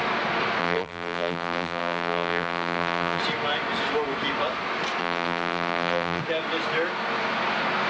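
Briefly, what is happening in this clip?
Steady, loud machinery noise inside a military field kitchen truck, with indistinct voices talking under it.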